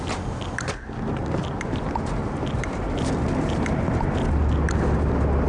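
Background noise with scattered small clicks and crackles, and a low hum coming in near the end.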